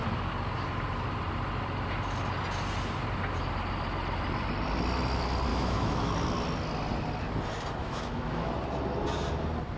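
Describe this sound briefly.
Forage harvester and tractors running close by while chopping maize.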